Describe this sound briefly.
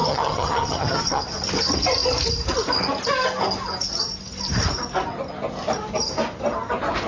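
Chickens clucking and calling in a pen, with irregular scuffling and knocking throughout and a steady high-pitched drone behind them.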